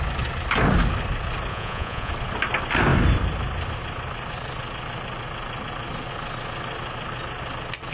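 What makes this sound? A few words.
machinery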